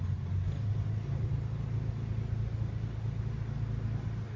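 Canal workboat's engine running steadily under way, a low even rumble that eases slightly near the end.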